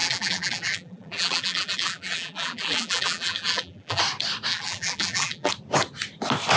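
A handheld eraser scrubbing back and forth on sketchbook paper in quick strokes, rubbing out the pencil under-drawing beneath inked lines. There are a couple of brief pauses, and the strokes turn slower and louder near the end.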